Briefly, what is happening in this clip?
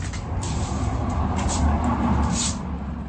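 Short straw broom sweeping across a tiled floor in irregular scratchy strokes.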